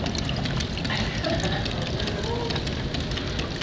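Small homemade plastic water turbine spinning under water run down a tube from a bottle, giving a rapid, irregular clicking over a low wash of noise.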